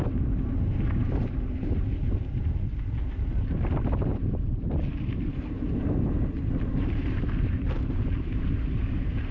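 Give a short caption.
Gravel bicycle descending a dirt road at speed: tyres rolling over dirt and gravel, with wind buffeting the microphone and scattered clicks and rattles from the bike.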